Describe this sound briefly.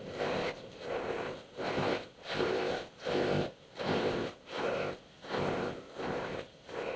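Automatic car wash heard from inside the car.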